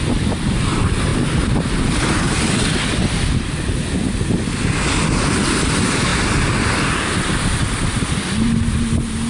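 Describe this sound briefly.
Heavy Mediterranean surf breaking on the beach.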